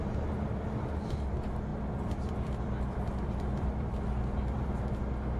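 Scania N94UB Omnidekka double-decker bus under way, heard from the upper deck: a steady low drone of its 9-litre five-cylinder diesel engine and road noise, with faint clicks and rattles scattered through it.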